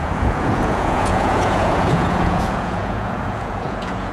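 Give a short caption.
Chevrolet Silverado 3500HD pickup accelerating away.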